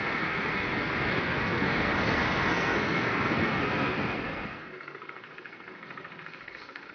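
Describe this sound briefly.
Motorcycle riding along a road, engine and wind rushing on the microphone.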